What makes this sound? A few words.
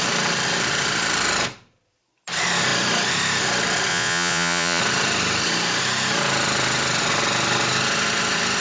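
reciprocating saw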